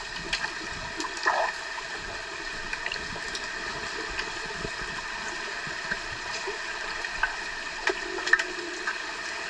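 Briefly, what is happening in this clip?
Underwater swimming-pool ambience heard through a submerged camera: a steady muffled wash of water noise with scattered sharp clicks and knocks.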